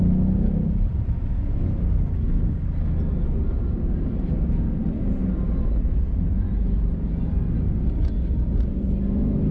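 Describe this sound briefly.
Car driving hard on a winding road: a steady low rumble of engine and road noise, with the engine note swelling and fading several times as the throttle is worked.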